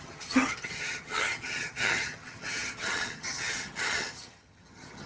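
A man's heavy, ragged breathing and gasps, about two to three breaths a second, with a sharp knock about half a second in.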